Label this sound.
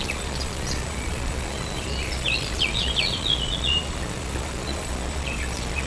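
bird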